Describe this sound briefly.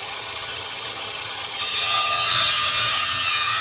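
A few light knocks.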